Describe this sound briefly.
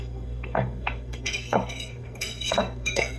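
Cutlery clinking lightly against a plate now and then while eating: about half a dozen short, separate clicks.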